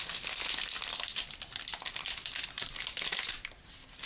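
Thin paper wrapper around a phone charger crinkling and rustling as it is handled and worked open, in dense irregular crackles. It goes quieter for a moment a little before the end, then crackles loudly again.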